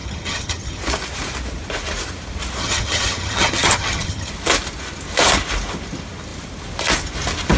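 A thin plastic bag being handled, giving faint crinkling with several short, sharper rustles.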